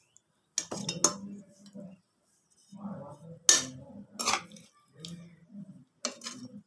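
A metal spoon clinking and scraping against a rice cooker's metal inner pot as chicken curry pieces are spooned onto a layer of rice. About five sharp clinks come at irregular moments, with duller sounds of food being moved between them.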